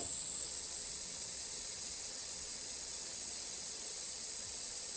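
Butane gas soldering iron hissing steadily while its tip heats a joint between a wire and a resistor lead.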